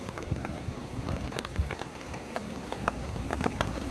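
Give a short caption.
Heavy rain falling.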